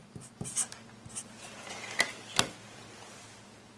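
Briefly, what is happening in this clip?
Marker pen drawing straight lines on paper along a plastic ruler, with scattered light taps and clicks as the ruler is shifted and set down.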